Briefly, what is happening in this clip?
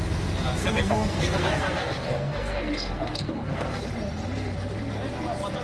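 Truck engine running while driving, heard from inside the cab: a steady low engine note with a couple of brief shifts in pitch.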